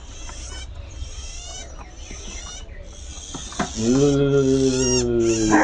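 Many caged songbirds chirping and twittering in quick, high calls. Near the end a steady, low, voice-like tone is held for about two seconds, with one sharp high call over it.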